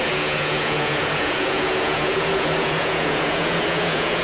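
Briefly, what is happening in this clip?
Four 500cc speedway bikes racing, their single-cylinder methanol engines running hard and very loud, the pitch rising and falling as they go through the bends.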